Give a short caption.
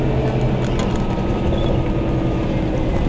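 Inside a moving bus: the engine and radiator cooling fan drone steadily with a low hum, and light rattling ticks come from the bodywork now and then.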